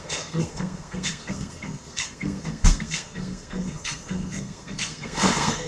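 Close handling noise of a playful kitten being rubbed and wrestled by hands: irregular rustles and scratches of fur and fingers, with a sharp bump against the microphone about two and a half seconds in.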